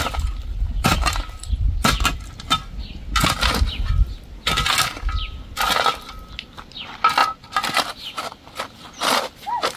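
A run of irregular knocks and scrapes, several with a brief ringing tone after them, including two sharp cracks about one and one and a half seconds in.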